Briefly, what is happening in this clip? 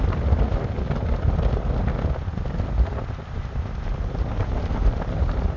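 Wind buffeting the microphone over the low running and road noise of a moving vehicle, the gusts rising and falling unevenly.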